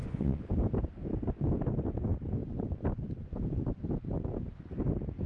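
Wind buffeting the microphone in loud, uneven gusts, over the wash of surf breaking on the shore.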